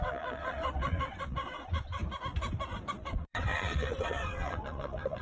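Gamefowl hens and roosters clucking, with many short, repeated calls overlapping. The sound drops out for an instant a little past the middle.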